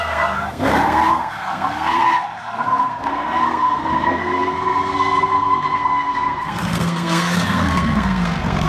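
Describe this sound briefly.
Drift cars sliding sideways, one a V8-powered BMW E30: the engines rev up and down over and over while the tyres squeal in long, steady screeches.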